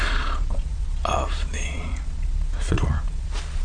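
A man whispering softly in short phrases, with a light click about three seconds in.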